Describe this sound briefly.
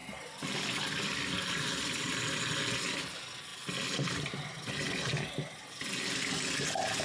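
Bathroom sink tap running into a ceramic basin with a steady splashing rush that dips and swells a few times.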